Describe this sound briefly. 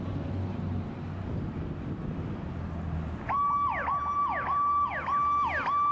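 2020 E-One Typhoon fire engine's motor running.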